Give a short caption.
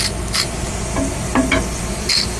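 Salt grinder being twisted over a pan of shrimp.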